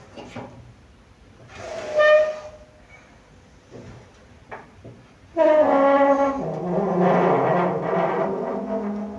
Sound effects > Objects / House appliances
Rusty locker door squeal / creak
Opening slowly a locker with rusty hinges. Recorded with Redmi 9 NFC. Good for games and movies